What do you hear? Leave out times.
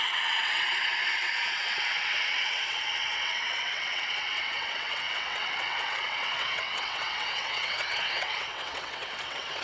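Model diesel locomotive with a DCC sound decoder passing by and playing its diesel engine sound through its small speaker, with the train running along the track.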